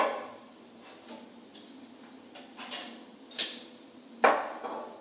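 Clear juicer jugs set down on a hard countertop with a sharp clack, followed by several more knocks and clatters as juicer parts are handled, one of the loudest near the end.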